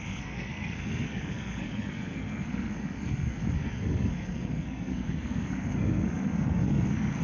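Cars passing on a wet road, with wind buffeting the microphone. A steady low rumble that grows louder near the end.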